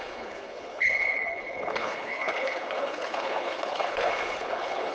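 Sounds of a youth ice hockey game in an echoing rink: skates scraping and sticks clacking on the ice and puck. About a second in comes the loudest sound, a sharp clack followed by a short, high ringing tone that comes back more faintly a moment later.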